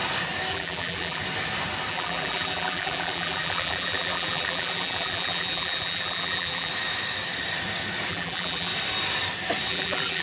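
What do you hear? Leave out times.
Bandsaw running and cutting through plywood, a steady whine over the noise of the blade in the wood.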